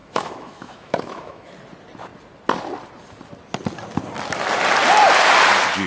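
Tennis ball struck back and forth in a rally, as sharp single pops a second or more apart. Near the end a crowd's noise swells up loudly.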